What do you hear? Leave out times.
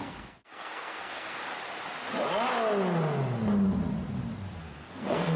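A run of short supercar clips joined by sudden cuts: a Lamborghini Aventador's V12 and an Audi R8 Spyder's engine among them, each revving up and down and shifting gear as the cars pull away, with the pitch swooping up and falling back several times.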